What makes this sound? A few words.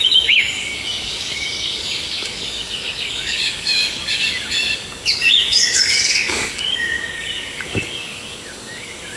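songbird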